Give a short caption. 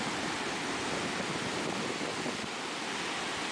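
Ocean surf breaking and washing through the shallows: a steady, unbroken rush of white water.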